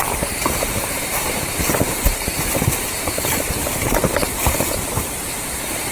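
Footsteps on a leaf-covered forest trail: irregular crunches and knocks of shoes on dry leaves and roots, over a faint steady high hiss.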